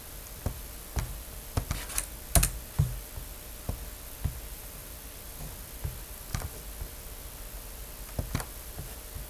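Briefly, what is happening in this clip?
Irregular keystrokes on a computer keyboard, coming in scattered runs of taps with pauses between.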